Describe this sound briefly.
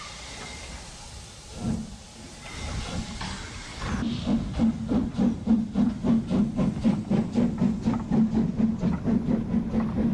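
Harz narrow-gauge steam locomotive 99 7240-7 starting a train.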